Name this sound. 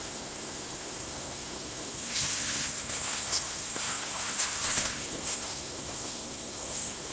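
vacuum cleaner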